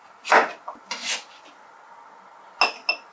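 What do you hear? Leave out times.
Chef's knife chopping cilantro, garlic and red chilis on a wooden cutting board.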